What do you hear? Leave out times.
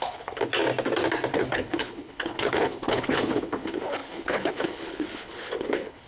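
Handling noise: irregular knocks, rubs and clicks as a plastic sewing machine and its black power-cord plug are moved and turned about by hand.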